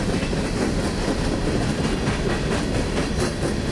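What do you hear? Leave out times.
Coal train hopper cars rolling steadily past close by: a loud, continuous rumble of steel wheels on rail with repeated clickety-clack as the wheels cross the rail joints.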